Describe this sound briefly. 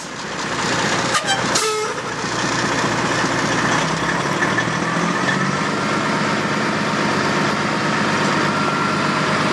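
Peterbilt semi truck's diesel engine running.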